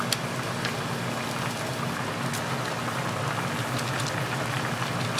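Food sizzling with scattered small crackles, over a steady low hum.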